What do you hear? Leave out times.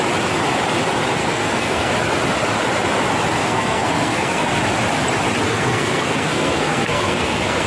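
Forest stream rushing over rocks in small cascades: a steady, unbroken rush of water.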